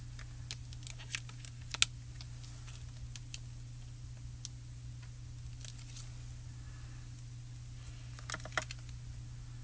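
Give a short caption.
Scattered light clicks and taps from stamping supplies being handled and set down on a craft mat.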